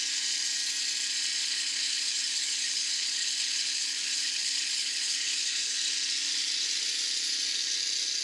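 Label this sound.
generator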